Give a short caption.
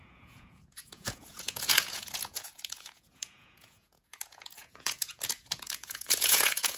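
Foil Pokémon booster pack wrapper crinkling as it is handled and torn open. It comes in two spells.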